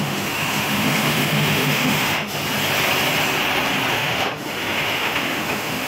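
H0m model train, a Bemo Rhaetian Railway Ge 4/4 I electric locomotive with its coaches, running past on model track: a steady rushing of small wheels rolling on the rails over a low motor hum, dipping briefly twice.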